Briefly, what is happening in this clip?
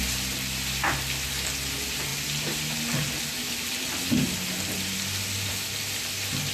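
Vegetables frying in oil in a pan: a steady sizzle.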